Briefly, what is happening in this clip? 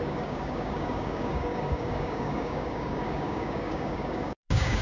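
A steady hiss with a faint hum. After an abrupt cut, strong gusty wind buffets a phone microphone, loud and uneven, beside a wind-driven forest fire.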